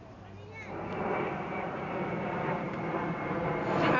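A jet airliner passing low overhead: its engine noise swells about a second in and then holds loud and steady, with a high whine over the rumble.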